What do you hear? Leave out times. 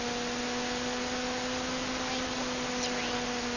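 Electric motor and propeller of a SonicModel Mako flying wing running at steady cruise throttle in flight: a faint, steady hum over hiss.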